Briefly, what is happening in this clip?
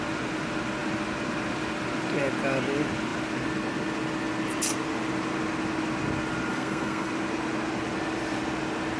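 Steady mechanical hum with a constant low tone over an even hiss.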